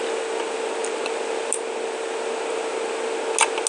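Keystrokes on a computer keyboard: a single sharp click about two seconds in, then three quick clicks near the end, over a faint steady hum.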